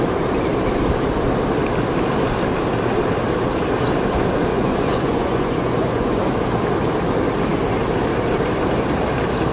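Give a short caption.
Steady outdoor riverside ambience: an even rush of flowing river water, with a thin, high insect drone over it and a few faint chirps.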